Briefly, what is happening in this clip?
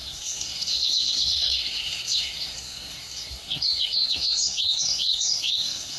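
Songbirds singing.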